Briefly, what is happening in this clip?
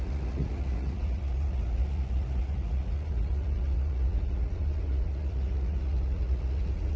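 Steady low rumble of road and wind noise from a moving vehicle, heard from inside it.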